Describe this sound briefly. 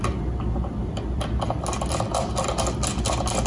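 Rapid light clicking and ticking of a small screwdriver and wires being worked into plastic screw-terminal blocks on an access control board, in two busy spells.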